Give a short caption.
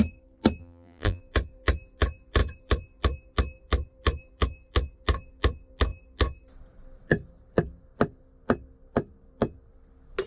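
Hammering on log timbers.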